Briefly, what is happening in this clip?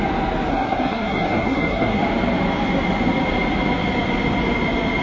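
Sofia Metro train pulling into an underground station from the tunnel.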